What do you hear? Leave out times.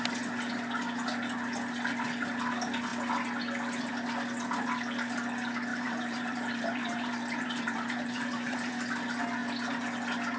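Steady background hum with one low tone and an even hiss, with faint scratchy strokes of a green oil pastel on paper over it.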